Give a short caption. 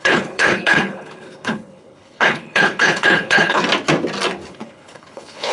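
Hammer blows on a wooden block held against the movable half of a microcar's engine variator (CVT drive pulley), knocking the pulley loose from its shaft. A dozen or more sharp strikes come in irregular bursts, several with a short metallic ring.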